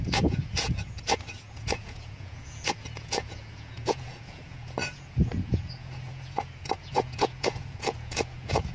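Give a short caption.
Cleaver chopping red chili peppers on a round wooden chopping board.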